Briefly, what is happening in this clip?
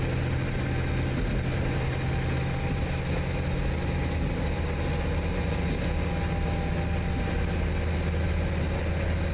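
Steady running noise of a diesel railcar heard from inside the cabin: a low engine hum with the rumble of the train on the rails.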